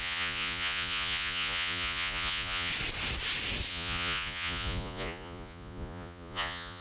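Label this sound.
chalkboard eraser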